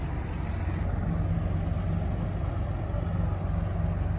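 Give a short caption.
Tractor engine running steadily with a low drone.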